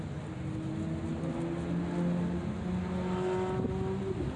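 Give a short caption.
A car engine revving.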